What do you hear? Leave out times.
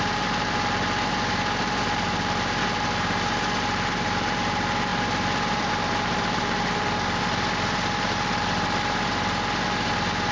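Kubota L3400 compact tractor's diesel engine idling steadily, with a steady whine riding over the engine note.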